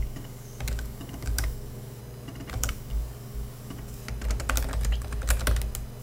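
Typing on a computer keyboard: scattered keystrokes, sparse at first, then a quicker run of keys in the last couple of seconds.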